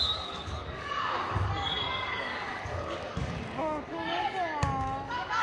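A volleyball thudding on a hardwood gym floor and being struck hand-on-ball with a sharp smack near the end, as a serve goes over and is passed. Sneakers squeak against the floor, with players' voices ringing through a large hall.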